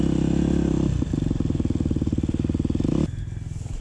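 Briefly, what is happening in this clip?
Dirt bike engine running steadily under way, heard from the rider's seat.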